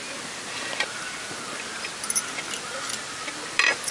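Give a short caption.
Metal slotted spoon scooping rice into a clay pot: scattered light clicks.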